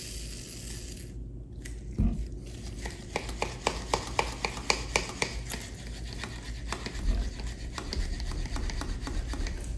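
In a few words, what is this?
pliers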